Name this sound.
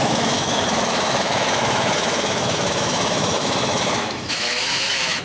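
power tool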